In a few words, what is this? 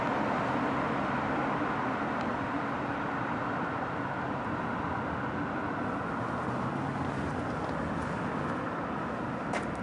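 traffic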